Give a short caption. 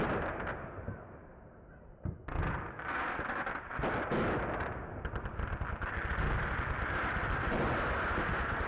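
Fireworks going off: long runs of loud, rapid crackling and popping, broken by a few short lulls.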